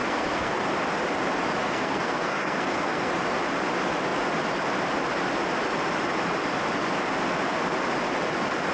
Soundscapes > Nature
River flowing downstream over rocks. Recorded with a ZOOM H6 and a Sennheiser MKE 600 Shotgun Microphone. Go Create!!!